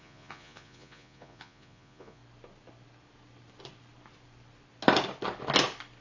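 Glass nail polish bottles clinking and clattering as a hand rummages through a box of them: faint light taps at first, then two short bursts of clatter about four and a half and five and a half seconds in.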